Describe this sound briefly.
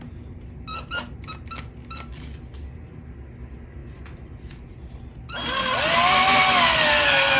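Hand drill with a spade bit boring a finger hole into a bowling ball.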